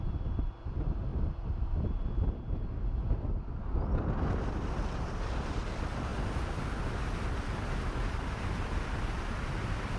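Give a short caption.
Wind rushing over a camera mounted on the outside of a Tesla Model S at highway speed, mixed with tyre and road noise, as a steady loud hiss.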